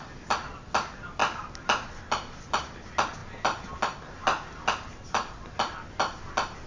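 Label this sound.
golf ball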